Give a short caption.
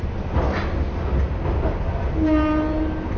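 Isumi Railway diesel railcar running along the line.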